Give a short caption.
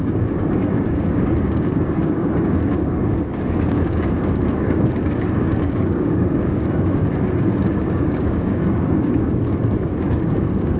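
Car driving at a steady speed on an asphalt country road: an even engine hum and tyre rumble.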